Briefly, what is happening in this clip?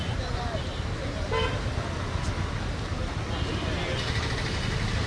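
Roadside traffic.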